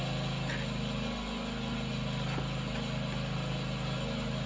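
A steady low machine hum, like an engine running at idle, under faint room tone.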